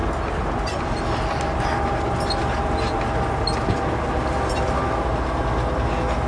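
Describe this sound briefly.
Steady low rumble of a moving vehicle heard from inside its compartment, with scattered light clicks and rattles.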